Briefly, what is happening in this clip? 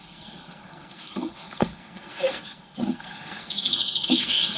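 T-handle hand auger boring into a log.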